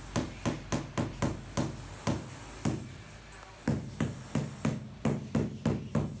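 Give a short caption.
Rubber mallet tapping a large ceramic floor tile to bed it into the mortar bed and bring it level with its neighbours.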